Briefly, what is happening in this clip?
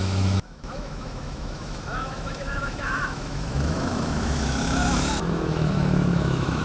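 Motor vehicle engines running and passing on a road.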